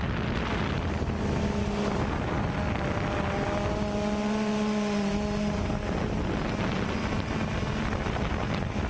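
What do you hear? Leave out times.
DJI Phantom 1 quadcopter's brushless motors and propellers running steadily in flight, picked up up close by the camera mounted on the drone.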